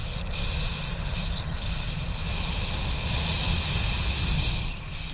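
Wind rushing over the camera microphone in flight under a paraglider: a steady low buffeting rumble with a high hiss that eases slightly about four and a half seconds in.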